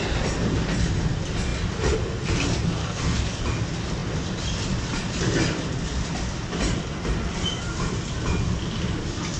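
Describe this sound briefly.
Freight wagons loaded with shipping containers rolling past on the track: a steady rumble of steel wheels with clatter over the rail joints and a few short, high squeaks.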